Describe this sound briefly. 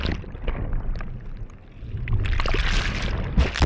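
Seawater sloshing and splashing over a handheld action camera at the waterline, with heavy irregular rumbling buffets on its microphone.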